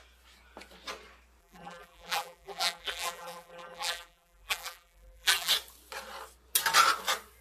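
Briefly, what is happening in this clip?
Metal spatula scraping and stirring in a cast-iron skillet, working raw eggs into cooked breakfast sausage: irregular scrapes.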